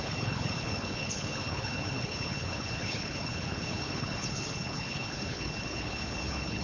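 Forest ambience: a steady high-pitched insect drone over a low rumble, with three short high chirps spread through it.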